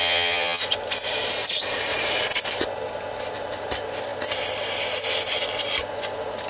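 A knife blade cutting and scraping through rigid foam along a milled groove, freeing a tailplane core: scratchy strokes in two spells, with a quieter pause of about a second and a half between them. A short sharp click comes near the end.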